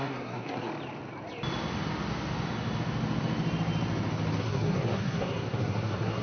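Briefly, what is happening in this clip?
Street traffic noise with a motor vehicle engine running steadily at a low hum.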